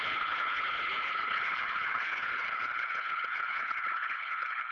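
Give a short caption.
Two diesel semi-truck tractors racing side by side at full throttle.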